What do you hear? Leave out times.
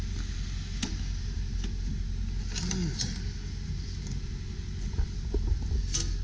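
Metal clanks and knocks of a box truck's rear cargo door being swung open and its latch set to hold it, over a steady low rumble.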